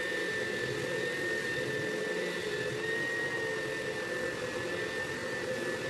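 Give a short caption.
Handheld electric belt sander running steadily with a high whine, its abrasive belt sanding across the face of a wooden slab.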